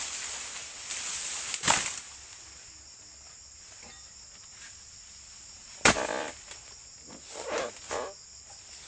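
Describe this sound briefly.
Insects chirring steadily at a high pitch, with rustling and a few sharp snaps or knocks.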